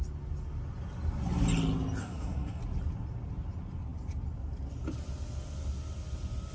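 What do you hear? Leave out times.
Road and engine noise heard inside a moving car.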